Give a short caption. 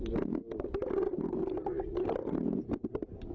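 Water sloshing and rumbling, heard muffled through a camera held underwater, with a steady low hum and frequent small knocks and clicks.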